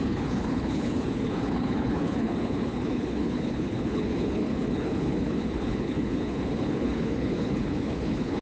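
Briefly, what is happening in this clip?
Steady low rumble of a train running on the tracks.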